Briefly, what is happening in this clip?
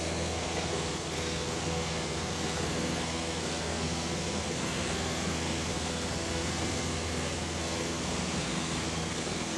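Light aircraft's piston engine and propeller running at a steady cruise, heard inside the cabin as an even hum of low tones under a loud rush of air.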